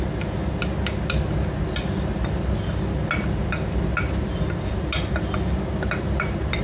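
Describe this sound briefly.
Irregular small clinks and taps of a wooden spoon against a glass bowl as wet rice is scraped and tipped into a pot of broth, over a steady low rumble.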